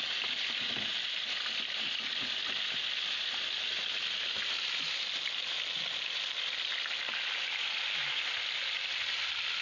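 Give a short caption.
Pieces of climbing perch (papuyu) frying in hot oil in a pan.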